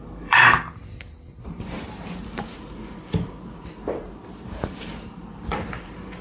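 A bar of soap snapped in two by hand: one sharp, loud crack about half a second in, then a few faint clicks and knocks as soap pieces are handled.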